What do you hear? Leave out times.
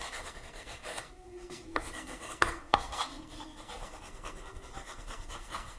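Chalk writing on a green chalkboard: scratchy strokes, with several sharp taps where the chalk strikes the board.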